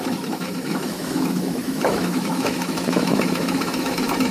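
Small model Stirling engine running steadily with a fast, even mechanical whirr, heated by unlit oxyhydrogen gas on its cylinder.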